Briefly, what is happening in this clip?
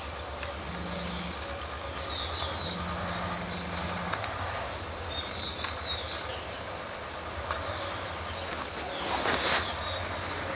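Riverside ambience.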